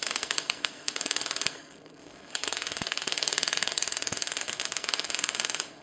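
Teseq NSG438 ESD simulator gun firing 30 kV air discharges from its tip onto a grounded circuit board, a rapid crackle of sparks at about twenty a second. The sparks come in two runs, with a short pause a little under two seconds in.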